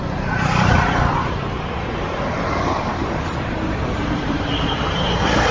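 Busy city road traffic: a steady low rumble of engines, with vehicles passing close by about half a second in and again near the end.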